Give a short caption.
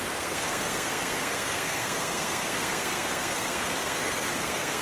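Steady rush of airflow over a camera mounted outside under the wing of a Cessna 205 in cruise flight at about 170 mph, an even noise with no change.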